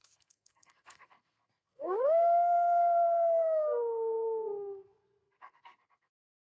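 A single wolf howl from Google's 3D AR wolf model: it rises quickly to a held note for about two seconds, then drops in steps and fades, lasting about three seconds. A few faint short sounds come before and after it.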